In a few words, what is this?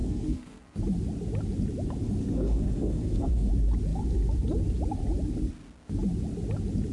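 bubbling water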